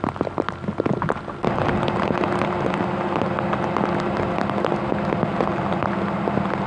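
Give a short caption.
Raindrops falling into a puddle on wet ground, many separate drops ticking.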